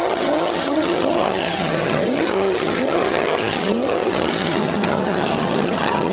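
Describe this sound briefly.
Rock bouncer buggy's engine revving hard and repeatedly as it climbs rocks.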